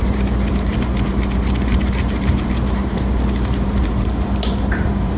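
Hands rolling a small lump of pretzel dough into a rope on a sheet of wax paper over a stone counter: faint, rapid rustling and tapping of the paper, with one sharper click near the end.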